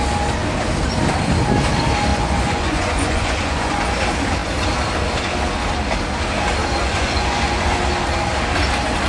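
Reading & Northern freight train hopper cars rolling past, their steel wheels rumbling steadily on the rails.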